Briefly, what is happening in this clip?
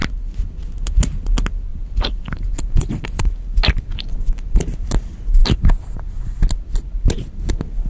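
Irregular clicks and taps of a plastic MAC Versicolour Varnish lip stain tube being handled and its cap worked open.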